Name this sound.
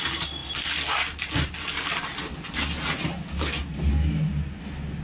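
fabric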